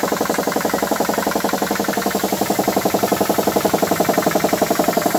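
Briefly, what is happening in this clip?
Piston air compressor running steadily with a fast, knocking pulse, supplying air to a paint spray gun.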